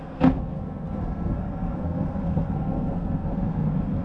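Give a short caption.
Boat engine running steadily at idle with an even low hum, just after starting.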